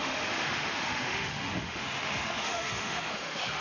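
Double-decker bus passing close by and pulling away, its engine running over street traffic. A thin high whine comes in about one and a half seconds in and holds.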